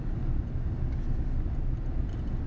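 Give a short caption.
Steady low rumble of a 2006 Chevrolet Silverado pickup's engine and road noise, heard from inside the cab while it is driven.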